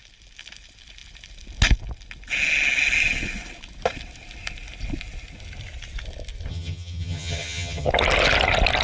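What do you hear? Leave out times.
Water noise on an underwater action camera.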